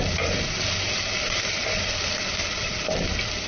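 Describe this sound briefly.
Onion-tomato masala sizzling in oil in an earthenware pot as the tomatoes soften. A wooden spatula stirs it, with a few sharp clicks where it knocks the pot.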